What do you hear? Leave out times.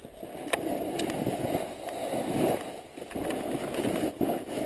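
Snowboard sliding and scraping over the snow on a descent.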